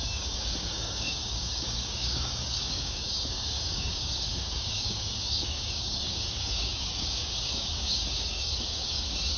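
Steady high-pitched chorus of insects in the trees, with a low steady rumble underneath.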